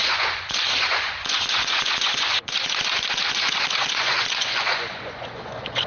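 AR-15-style rifle firing: two single shots, then a fast string of shots for about three and a half seconds, broken once briefly, each crack echoing. A few scattered shots follow near the end.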